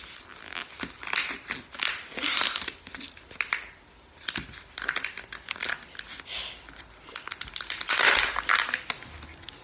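Kinder egg's wrapper crinkling and tearing as it is peeled off by hand, in irregular crackles with the loudest burst about seven and a half seconds in.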